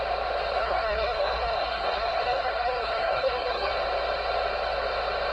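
Steady hiss of static from a Galaxy DX 94HP CB radio's receiver on the AM band.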